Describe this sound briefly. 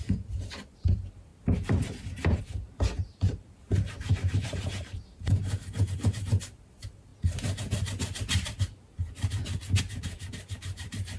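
Palms rolling soft rice-cake dough into long ropes on a wooden cutting board: a dry rubbing broken by light knocks of the hands on the wood.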